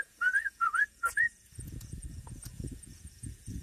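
A person whistling a quick run of about five short notes that rise and waver. This is followed, from about halfway through, by a low rumbling rustle.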